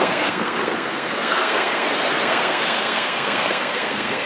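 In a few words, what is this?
ocean waves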